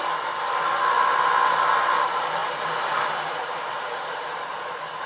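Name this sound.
dirt bike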